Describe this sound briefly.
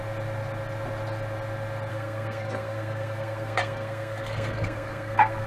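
Tram cab sound.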